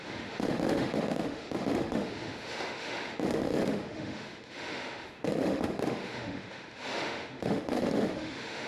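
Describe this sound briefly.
Aerial fireworks shells bursting in quick succession: a string of sharp bangs, each ringing on briefly.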